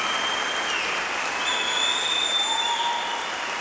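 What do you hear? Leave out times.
Audience applauding, with several high, held whistles over the clapping.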